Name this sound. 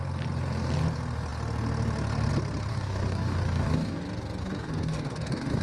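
tractor engine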